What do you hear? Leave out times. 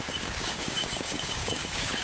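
Skis sliding fast over a packed snow trail behind two pulling dogs.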